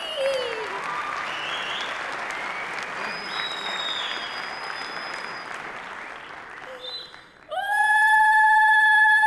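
Theatre audience applauding for most of the clip. Near the end a woman lets out a loud, long, steady high-pitched vocal cry.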